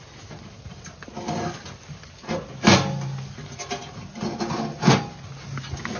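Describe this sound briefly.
Camp gear being handled during setup.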